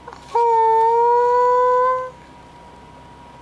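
A woman's voice holding one long high note for under two seconds, starting about half a second in, its pitch creeping slightly upward.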